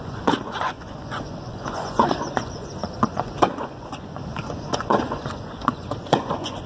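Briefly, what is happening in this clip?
Tennis rally on a hard court.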